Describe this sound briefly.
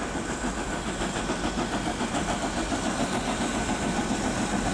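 BR Standard Class 7 'Britannia' Pacific steam locomotive 70000 and its coaches rolling slowly past.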